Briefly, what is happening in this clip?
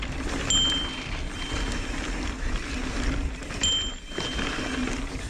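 Mountain bike rolling over a hard-packed dirt pump track: knobby tyres on dirt and wind rushing over the action camera's microphone.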